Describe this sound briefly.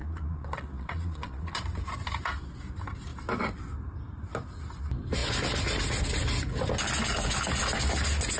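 Aerosol spray paint can spraying: one long even hiss.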